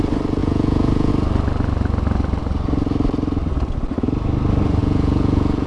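Husqvarna 701's single-cylinder engine running under way at a steady cruise, over a steady hiss of rushing air. About four seconds in the engine note dips briefly, then picks up again.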